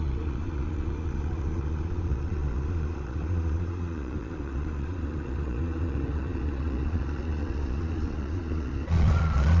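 Heavy-equipment diesel engine running at a steady, even pitch. About nine seconds in, the sound cuts to a louder engine whose level rises and falls.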